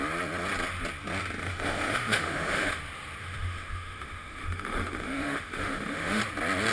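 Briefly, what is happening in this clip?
KTM dirt bike engine revving up and falling back over and over as the rider accelerates, shifts and slows on the trail. It is heard close up from a helmet-mounted camera.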